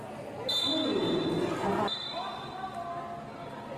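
Volleyball rally in a gymnasium with an echoing hall sound: the ball is struck sharply about two seconds in, amid loud shouting from players and spectators.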